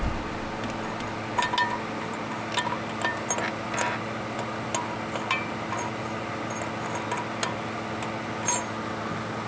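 Scattered light clicks and clinks of propeller hub parts being handled and slid onto a boat outdrive's propeller shaft.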